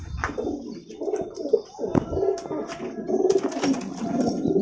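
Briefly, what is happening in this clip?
Domestic high-flyer pigeons cooing over and over in a loft.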